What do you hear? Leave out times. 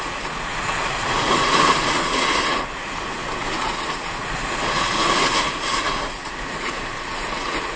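Steady rush of wind over the microphone mixed with skis sliding and scraping on packed snow during a continuous downhill ski run, with a few louder stretches of scraping.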